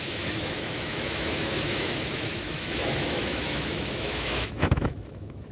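A steady hiss that cuts off suddenly near the end, followed at once by a few quick knocks.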